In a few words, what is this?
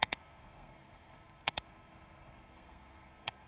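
computer mouse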